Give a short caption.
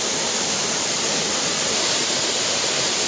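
Waterfall crashing into a pool: a dense, steady rush of water.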